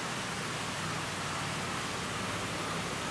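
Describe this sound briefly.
Steady rush of water flowing down a shallow canal, an even hiss with no breaks.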